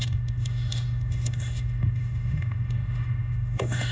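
Box cutter blade scraping and cutting into a rubber firewall grommet, with scattered small clicks and a sharper click near the end, over a steady low hum.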